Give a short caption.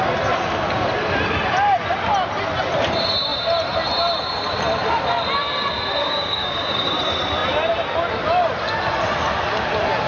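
A basketball being dribbled and bounced on a hardwood court, with many people's voices echoing around a large gym. A thin high tone comes and goes several times.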